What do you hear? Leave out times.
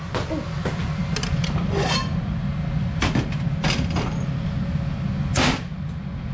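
Kitchen cooking sounds: a metal pot and utensils clinking and knocking at irregular moments over a steady low rumble.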